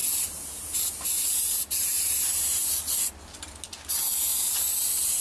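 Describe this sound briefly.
Aerosol spray paint cans hissing in bursts of varying length, with short breaks between them, as two cans are sprayed at once. A steady low hum runs underneath.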